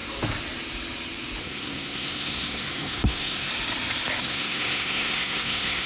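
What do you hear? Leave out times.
Steak searing in a hot pan with a pat of butter melting beside it: a steady sizzle that grows gradually louder.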